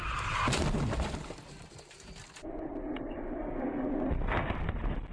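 Car collision heard from inside the car: a loud crash about half a second in, then continuing loud crunching noise as the wreck moves, with a second heavy impact later on. The sound cuts off suddenly at the end.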